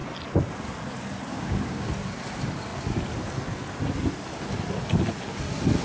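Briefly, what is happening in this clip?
Wind rumbling on the microphone, with scattered distant pops and bangs.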